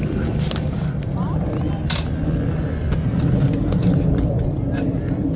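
Orange tree branches and leaves rustling and clicking as someone reaches up into the tree for a fruit, with one sharp snap about one and a half seconds in, over a low steady rumble.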